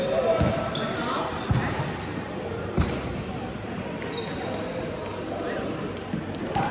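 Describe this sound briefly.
Volleyball being played in a large indoor hall.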